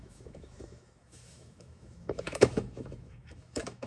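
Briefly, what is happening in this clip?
Light knocks and clatters of things being handled, in a few short clusters.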